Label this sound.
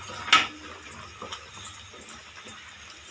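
stirring spatula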